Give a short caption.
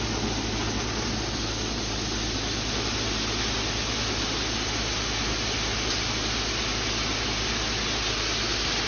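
Grain pouring into a corrugated steel grain bin from the fill opening in the roof: a steady rushing hiss over a constant low machine hum.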